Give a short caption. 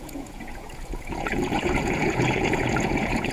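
Scuba diver breathing through a regulator underwater: bubbling rushes of exhaled bubbles alternating with the hiss of each inhalation, over three slow breaths.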